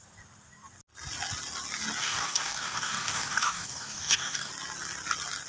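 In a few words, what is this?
goose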